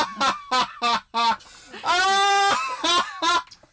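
Loud, high-pitched honking laughter from people in the room, in a string of short bursts with one long held whoop about two seconds in.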